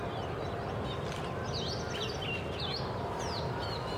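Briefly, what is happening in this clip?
Male oriental magpie-robin singing.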